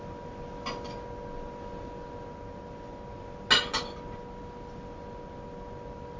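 Metal spoon clinking against a ceramic dish while fruit salad is spooned onto plates: a light clink about half a second in and a louder double clink about three and a half seconds in, over a faint steady hum.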